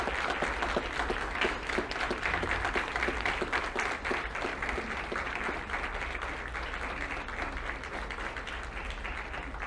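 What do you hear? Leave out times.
Audience applauding.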